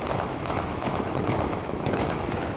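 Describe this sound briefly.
Fireworks and firecrackers going off all around in a dense, unbroken run of sharp bangs.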